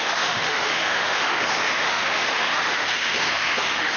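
Spectators applauding steadily after a table tennis rally.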